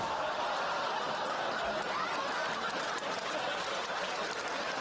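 Studio audience laughing and applauding.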